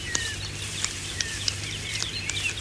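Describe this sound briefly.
Small birds chirping and twittering.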